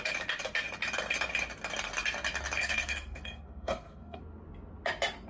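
Metal Funko Soda cans rattling and clinking as they are handled: a fast rattle for about three and a half seconds, then a sharp click about three and a half seconds in and two more knocks near the end.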